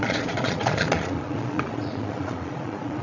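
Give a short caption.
Hand wire whisk stirring sifted flour mixture into a thin cake batter in a plastic bowl.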